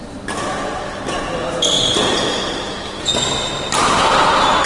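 Badminton rally: rackets striking the shuttlecock in a series of sharp smacks about once a second, each ringing in the large hall, the loudest about four seconds in.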